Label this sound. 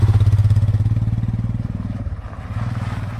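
vehicle engine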